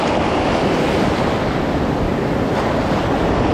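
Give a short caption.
Ocean surf breaking over a shallow reef and water washing around, with wind buffeting the action-camera microphone; steady throughout.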